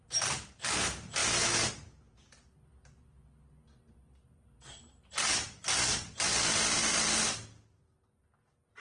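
Red cordless power driver run in short bursts as it drives a fastener into a yellow tool block: three quick runs early on, then after a pause three more, the last held for about a second.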